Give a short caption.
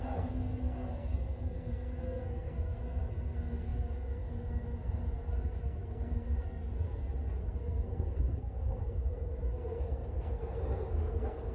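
Cabin running noise of a JR Chuo Line Rapid commuter train (E233 series EMU) under way: a deep steady rumble under a whine from the electric traction motors whose pitch drops slightly, with a few clicks from the wheels over rail joints.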